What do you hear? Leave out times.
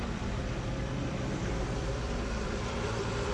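Telehandler's diesel engine running steadily under load, heard from inside the cab.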